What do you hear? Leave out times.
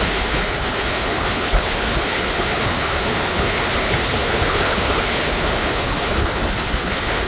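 Heavy thunderstorm rain pouring down with wind.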